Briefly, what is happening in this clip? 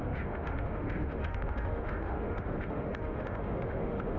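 Steady, loud rush of a monsoon-swollen waterfall, with many small splashes and spatters through it.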